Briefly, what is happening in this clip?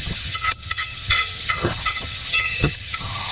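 Ground meat sizzling steadily in a cast-iron skillet over a campfire.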